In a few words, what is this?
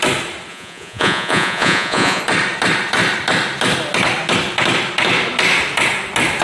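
hammer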